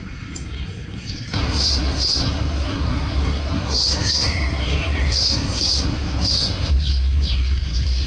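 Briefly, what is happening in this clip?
Small birds chirping in quick, repeated high notes over a low steady rumble. The background sound changes abruptly several times.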